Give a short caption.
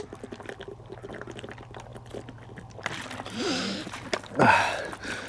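A man drinking from a plastic water bottle.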